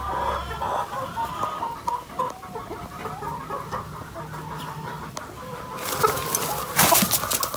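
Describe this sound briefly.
Hen clucking over and over while sitting on her nest.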